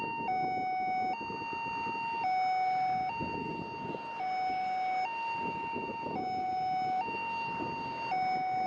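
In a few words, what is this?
siren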